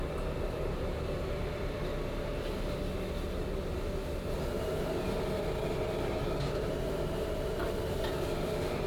Beixing St., West Dist., Chiayi City - Lamb noodle shop
in the Lamb noodle shop, Traffic sound
Chiayi City, Taiwan